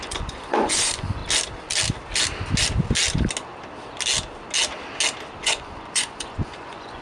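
Socket ratchet clicking as its handle is swung back and forth on a bolt: a sharp click about half a second in, then short bursts of pawl clicks about twice a second, pausing twice.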